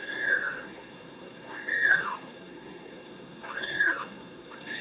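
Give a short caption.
Young kittens mewing.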